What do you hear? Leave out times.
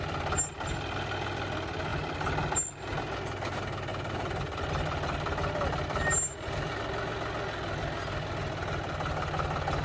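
John Deere tractor's diesel engine running steadily under load as the tractor crawls through deep mud ruts, with a few brief knocks and jolts along the way.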